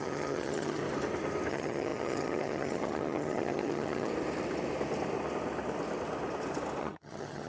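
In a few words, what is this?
bulldozer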